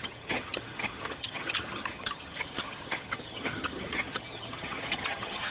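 Close-up chewing of a crunchy, juicy hot pepper: irregular soft crunches and wet mouth clicks, with a steady high-pitched whine behind.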